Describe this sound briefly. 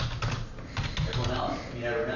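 Computer keyboard being typed on: short runs of light keystroke clicks, faint and irregular.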